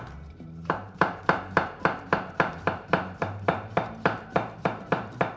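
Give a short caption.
Chef's knife slicing a yellow squash into thin rounds on a wooden cutting board.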